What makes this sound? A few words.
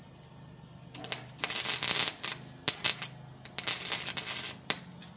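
welder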